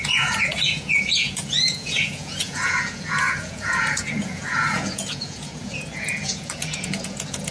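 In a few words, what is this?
spoon stirring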